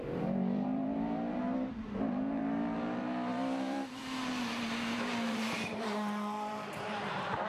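Rally car engines at full throttle. One accelerates with a rising note, with a gear change about two seconds in and a second rise after it. About four seconds in the note changes and then holds steadier.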